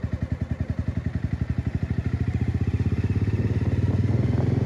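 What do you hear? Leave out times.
Motorcycle engine running under way.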